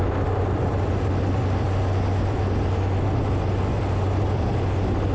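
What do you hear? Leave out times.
Motorcycle running steadily with a constant low engine drone and an even rushing noise, holding the same speed without revving.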